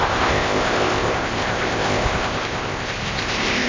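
Steady rushing water noise of an indoor swimming pool hall.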